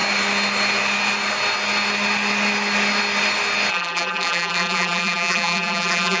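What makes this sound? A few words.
orbital sander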